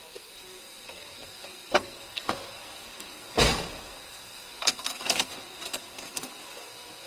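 Car doors and latches: two clicks, then a heavy door thud about three and a half seconds in, then a quick run of clicks and rattles, over a steady hiss.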